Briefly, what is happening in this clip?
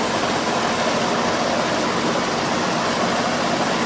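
Tractor engine running steadily under load while its rear drive harrow churns through a flooded rice paddy, puddling the mud. The rotor's splashing of muddy water makes a constant rushing hiss over the engine.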